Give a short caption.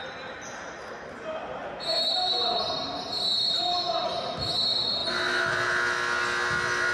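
Basketball game on a hardwood gym floor: the ball bouncing, sneakers squeaking, and players and spectators shouting, all echoing in the large hall.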